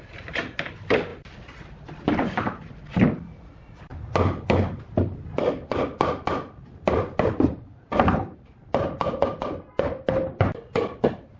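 Solid-wood bed-frame rails and slats knocked and tapped together as they are fitted into the frame: a rapid run of sharp wooden knocks, several a second, that stops near the end.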